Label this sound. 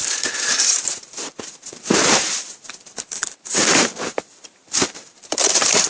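footsteps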